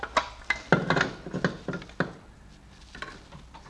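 Hard metal knocks and clatters as a water pump is worked loose and pulled out of a Renault 1.5 dCi diesel engine. A quick run of sharp knocks comes in the first two seconds, loudest about a second in, and a few lighter clicks follow near the end.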